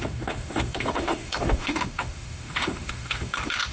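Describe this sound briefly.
Irregular small clicks and light knocks of a hand turning the knurled knobs on a Rolls-Royce 20/25 fuse panel cover and lifting the cover off the fuse box.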